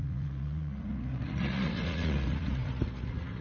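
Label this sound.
car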